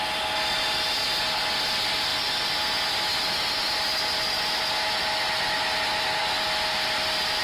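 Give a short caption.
Belt grinder running, with the thin, black-coated steel edge of a Cold Steel Latin machete held against the moving belt. The result is a steady grinding hiss over a constant motor whine, as the blade is re-edged and its coating is ground off.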